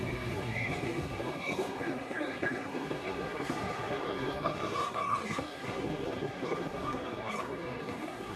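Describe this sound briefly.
Metra diesel commuter train approaching and passing close by.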